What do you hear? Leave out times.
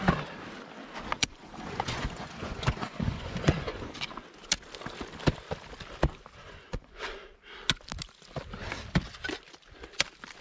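Ice tools and crampons chopping and kicking into rime ice, in a string of sharp, irregular knocks over scraping and crunching.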